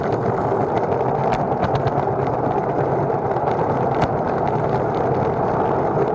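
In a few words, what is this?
cart wheels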